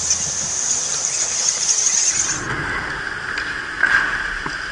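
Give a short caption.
Riding noise from a bicycle-mounted camera on city streets: a steady rush of wind and road noise.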